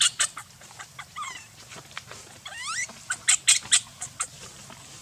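Newborn monkey squeaking: two thin, high calls that slide upward in pitch, amid many short sharp clicks.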